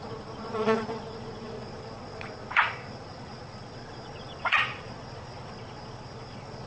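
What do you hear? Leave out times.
Summer outdoor ambience: an insect trill holds one steady high note throughout.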